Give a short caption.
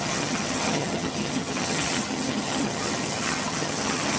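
Freight train of autorack cars rolling past, a loud, steady rumble and rattle of steel wheels running over the rails.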